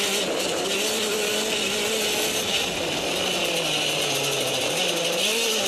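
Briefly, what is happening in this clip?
Racing go-kart engine heard from on board at speed, its pitch rising and falling with the throttle.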